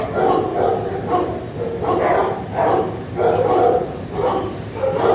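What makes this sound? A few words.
dog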